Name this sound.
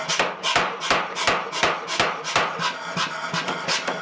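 power hammer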